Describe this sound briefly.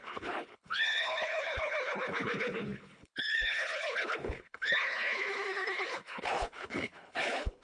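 Horses neighing.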